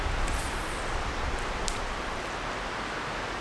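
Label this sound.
stream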